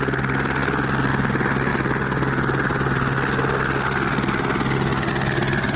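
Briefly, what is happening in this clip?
Helicopter running on the ground with its rotor turning: a loud, steady turbine whine over the low drone of the rotor.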